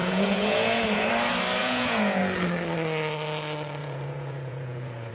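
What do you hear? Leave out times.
Volvo 240 rally car engine at full throttle, revving up and dropping back at each gear change as it accelerates hard on gravel. The pattern repeats over several runs.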